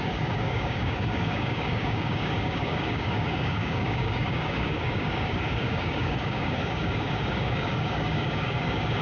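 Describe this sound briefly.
Steady rumble and hum of a car driving slowly, heard from inside the cabin: engine and tyre noise with no gear changes or revving.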